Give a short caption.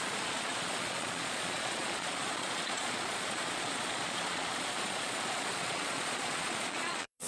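Water of a rocky mountain stream rushing and splashing over boulders in a steady, loud rush.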